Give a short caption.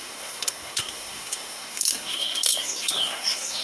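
Small birds chirping several times.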